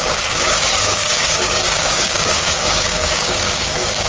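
Onions and ginger-garlic paste sizzling steadily as they fry in hot oil, stirred with a spatula.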